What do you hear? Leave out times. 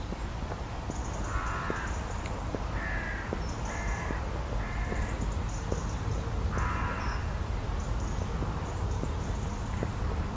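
Birds calling.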